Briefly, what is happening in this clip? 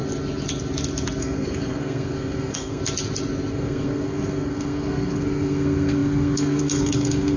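Parrots feeding.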